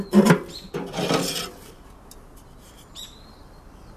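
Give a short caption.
Irregular bursts of clattering and knocking from objects being handled, some with a brief ringing tone, with short quiet gaps between them. A few bird chirps come through in the gaps.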